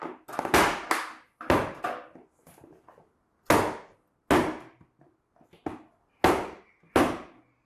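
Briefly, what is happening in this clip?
Tennis shoes stomping on the edge of a Gamma Seal lid on a plastic bucket: an irregular series of sharp thuds and cracks as the lid's ring is forced down onto the bucket rim.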